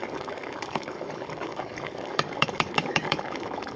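A pot of biryani rice steaming on the stove with a steady bubbling hiss. About two and a half seconds in comes a quick run of about seven sharp taps, close together.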